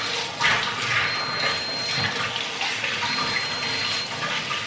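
Water running from a kitchen tap into the sink, a steady rush with uneven splashing.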